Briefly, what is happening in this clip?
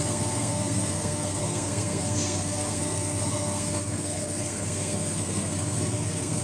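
PC-800 plastic film crusher line with its blower running steadily while crushing PP/PE film: a constant mechanical drone with a steady whine, and no change through the whole stretch.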